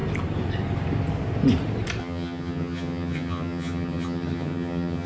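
A person chewing fried beef lung with his mouth: wet chewing and lip-smacking clicks scattered irregularly, one sharper click near the end, over a steady low hum.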